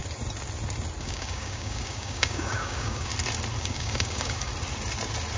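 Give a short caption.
Ribeye steak sizzling on a grill over oak embers, with scattered sharp pops and crackles.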